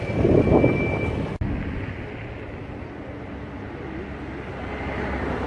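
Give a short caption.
Road traffic in a busy street: vehicle engines running.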